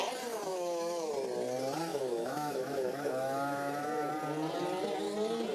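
Dirt bike engine revving, its pitch rising and falling several times as it pulls away, then cutting off abruptly at the end.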